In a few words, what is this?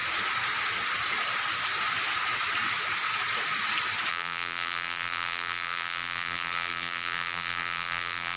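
rain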